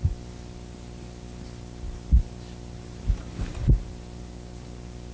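Steady low electrical hum under a pause in a lecture, broken by about six short, dull low thumps. The loudest thumps come a little before two and a half seconds in and just after three and a half seconds in.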